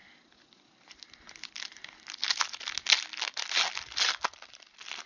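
Foil wrapper of a Yu-Gi-Oh booster pack crinkling in the hands as it is torn open. A rapid run of loud crackles starts about one and a half seconds in, after a few faint clicks of cards being handled.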